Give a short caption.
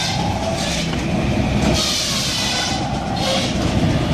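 Engine-driven shingle saw at work.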